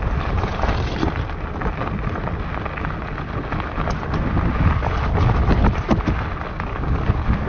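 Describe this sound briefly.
Fat-tyre bike rolling over a loose gravel track, heard through a handlebar-mounted action camera: a steady low rumble of tyres and vibration, with many small clicks and rattles of stones and bike parts.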